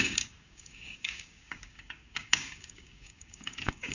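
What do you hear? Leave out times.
Hand screwdriver undoing small screws from a printer mainboard's sheet-metal tray: scattered metallic clicks, scrapes and light rattles, with a few louder knocks.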